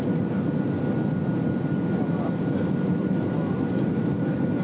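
Steady roar of airflow and jet engines inside the cabin of an Airbus A320 in descent, with a faint steady whine over it.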